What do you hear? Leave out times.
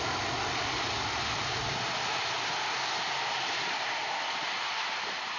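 Japan Airlines Boeing 767-300's twin jet engines on the landing rollout.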